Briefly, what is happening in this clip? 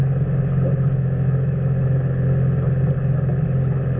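Outboard motor running steadily at low speed.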